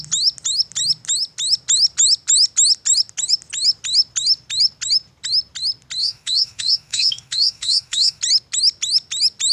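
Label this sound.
munia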